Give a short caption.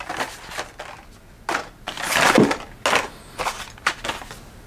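Carded Hot Wheels packs, plastic blisters on cardboard backs, being handled and pulled from the cardboard case.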